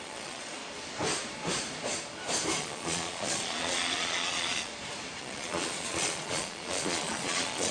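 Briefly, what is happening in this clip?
Freight container wagons rolling past at low speed as the train accelerates away, their wheels clattering in a quickening run of clicks and knocks over the rail joints on top of a steady rolling rumble.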